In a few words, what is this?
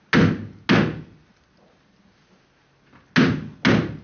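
thud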